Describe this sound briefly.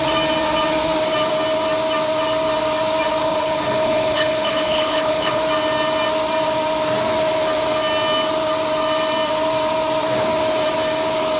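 CNC milling machine's end mill cutting a metal workpiece: a steady whine of several held tones over a hiss.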